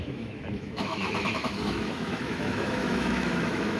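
A car engine running close by, coming in suddenly about a second in and then holding a steady low hum.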